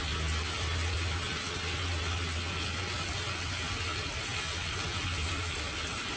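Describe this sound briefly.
Shakshuka of eggs and tomato sauce simmering in a frying pan on a gas stove: a steady, even hiss.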